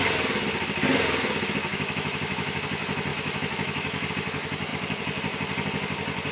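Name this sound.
motorcycle engine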